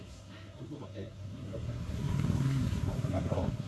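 A passing motor vehicle's engine, a low rumble that swells about two seconds in and eases off near the end, with people's voices murmuring faintly over it.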